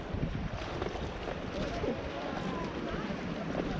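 Wind buffeting the microphone over the steady rush of river water around an inflatable raft, with faint voices in the background.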